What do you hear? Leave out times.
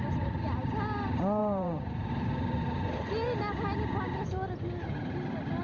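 Motorcycle engine running steadily on the move, with a dense rumble of engine and road noise, and short snatches of voice over it.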